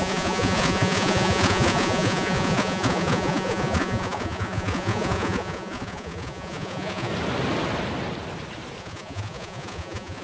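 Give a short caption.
Rain falling as a dense, even hiss.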